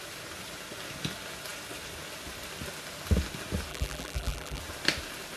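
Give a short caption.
Turkey mince and onions sizzling gently in a frying pan, a steady hiss.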